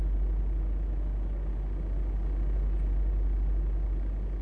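Steady low rumble inside a semi truck's cab from the truck's diesel engine idling.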